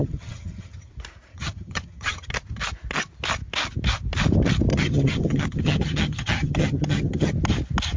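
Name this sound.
hoof rasp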